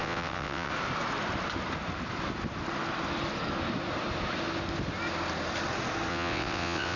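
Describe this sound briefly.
Jet engine noise from a Boeing 767-300ER landing and rolling out on the runway.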